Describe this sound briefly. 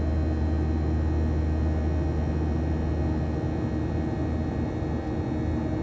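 Boeing 737-800's CFM56-7B turbofan engines running steadily during the climb, heard inside the cabin: a loud, even drone with a deep hum and several steady whining tones over it.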